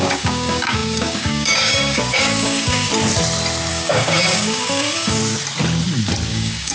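Food sizzling in a frying pan while being stirred, the hiss swelling a few times, with a few sharp clicks of utensils.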